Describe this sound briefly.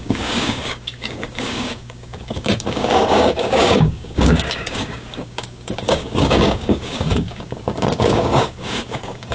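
Cardboard shipping box being cut open with a blade and pulled apart: tape and cardboard scraping and tearing, with irregular knocks from handling the box.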